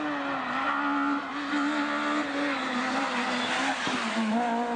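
Rally car engine running hard at high revs as the car passes close by, with a rush of tyre and exhaust noise swelling in the middle. The engine note dips briefly about four and a half seconds in, then climbs again.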